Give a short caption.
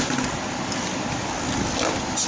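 Beyblade Burst tops launched into a plastic stadium and spinning: a steady whirring scrape of their tips on the plastic floor, broken by sharp clacks as they strike each other and the stadium wall.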